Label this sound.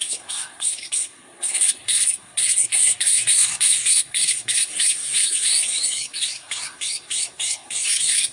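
munia chicks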